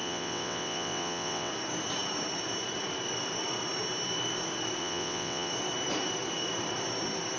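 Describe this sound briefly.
PET monofilament extrusion line running: a steady machine noise of motors and rollers.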